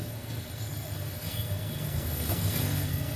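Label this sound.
rumble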